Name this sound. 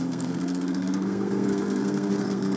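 car engine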